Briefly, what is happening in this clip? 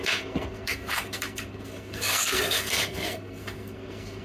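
Clicks, taps and scraping as a laptop motherboard and its chassis are handled and fitted together on a wooden workbench.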